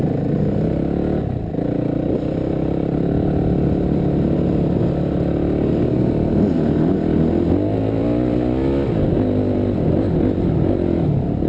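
Dirt bike engine running under throttle while riding, its pitch rising and falling with the revs, with a clear rev-up about two thirds of the way through.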